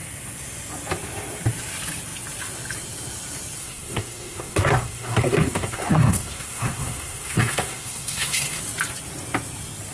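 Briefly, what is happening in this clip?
A large plastic tub being hand-washed in a stainless kitchen sink: water running and splashing, with scattered knocks and clatters of the plastic against the sink.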